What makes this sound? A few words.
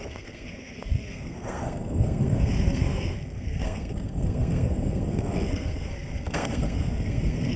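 mountain bike ride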